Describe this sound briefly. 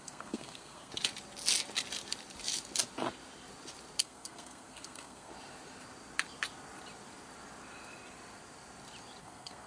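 Sparks struck onto tinder with a BSA Hotspark fire starter.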